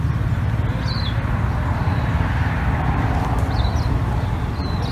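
Steady low outdoor rumble with a few short, high bird chirps: one about a second in and two near the end.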